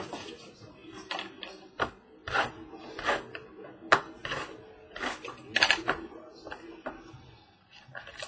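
Cardboard trading-card boxes and packs being handled and opened by hand: an irregular series of sharp taps, scrapes and rustles.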